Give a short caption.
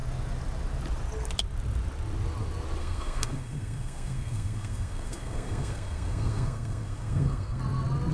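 Road traffic: the engines of a line of cars creeping in a traffic jam, heard close by with a steady low rumble, broken by a few short sharp clicks.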